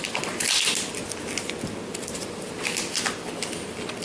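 Trading card pack wrapper being torn open and crinkled: a few short, faint rustles, the loudest about a second in.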